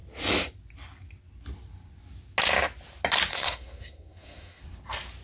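Small metal chainsaw parts and hand tools being handled on a workbench: a few short clinks and scrapes, the loudest two about two and a half seconds in.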